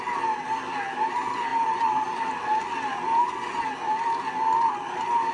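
Hamilton Beach tilt-head stand mixer's 300-watt motor whining steadily as its flat beater churns a stiff peanut-butter dough. The whine rises and dips in pitch in a regular wobble, about three times every two seconds.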